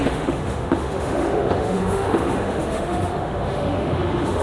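Chalk writing on a chalkboard: quiet scratching strokes of the chalk as words are written.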